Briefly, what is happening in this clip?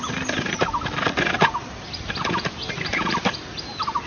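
Animal calls.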